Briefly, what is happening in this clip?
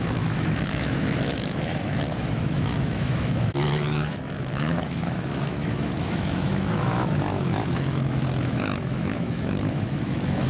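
Engines of several off-road racing vehicles on a motocross track, running together in a continuous overlapping drone whose pitch rises and falls as the riders accelerate and back off.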